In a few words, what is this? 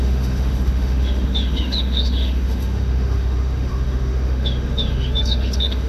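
traffic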